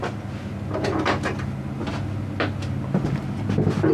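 A few faint, scattered knocks and clicks, typical of a cupboard or drawer being handled off-camera, over a steady low hum.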